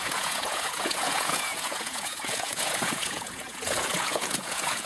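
Farmed fish thrashing and splashing in a drawn net in shallow pond water, with many quick wet slaps as hands work through the catch.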